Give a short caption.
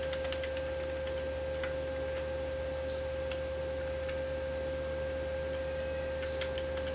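Scattered light computer-keyboard clicks as code is typed, over a loud steady hum with a constant mid-pitched tone.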